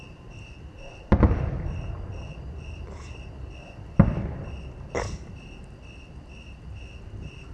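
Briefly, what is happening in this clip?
Distant aerial firework shells bursting.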